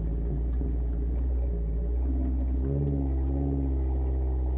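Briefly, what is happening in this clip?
A vehicle's engine running steadily as it drives slowly over a rocky track, heard close from the rear, with scattered small knocks and rattles.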